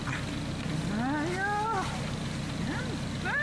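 Dog whining as it heels at the handler's side: a long whine that rises and then falls about a second in, with a shorter rising whine near the end. This is the unwanted vocalising the handler is trying to train out of the dog.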